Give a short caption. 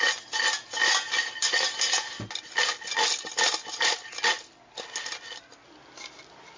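Crisp fried waffle-cut potato fries rattling in a stainless steel pot as the pot is shaken to toss them in seasoning.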